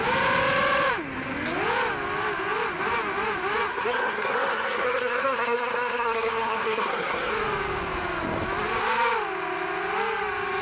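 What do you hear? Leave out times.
Brushless motors and propellers of a 250-size FPV quadcopter on a 4S battery whining in flight, heard close from its onboard camera. The pitch rises and falls with the throttle.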